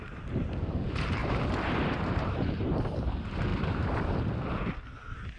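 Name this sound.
wind noise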